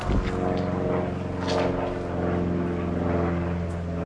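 A motor engine running steadily with a deep, even hum. There is a brief low thump about a third of a second in.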